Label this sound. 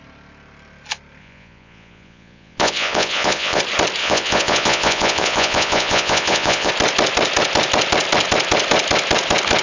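rifle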